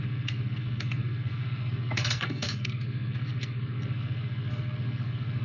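Small clicks and a brief clatter as the battery cover is unscrewed and lifted off a replica Comlock prop, the loudest handling a little over one and a half seconds in, over a steady low electrical hum.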